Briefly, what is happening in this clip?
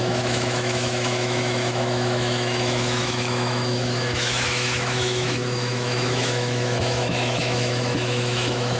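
Bissell vacuum cleaner running steadily through its crevice tool, a constant motor hum under rushing air.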